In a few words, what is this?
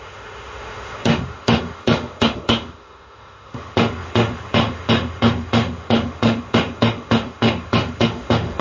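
hammer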